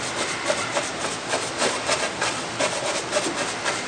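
Large round paintbrush punched repeatedly against a fascia board, stippling on paint: a run of soft, bristly dabs, about three or four a second.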